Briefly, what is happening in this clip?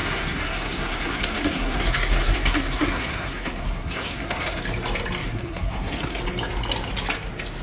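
Push-button flush valve flushing a GBH toilet.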